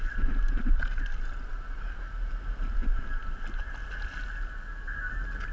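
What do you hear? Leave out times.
Wind rumbling on the microphone and water lapping against a small boat's hull, over a steady high-pitched whine.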